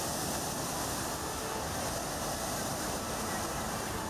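Cyclone-force wind and heavy surf: a steady, loud roar of gale wind with rough sea waves breaking on the shore.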